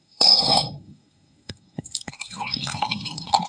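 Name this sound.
beer pouring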